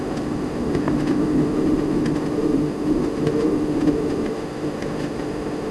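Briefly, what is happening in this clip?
Electric mountain bike's motor whining steadily under moderate load, over loud wind and trail rumble on the mounted camera's microphone.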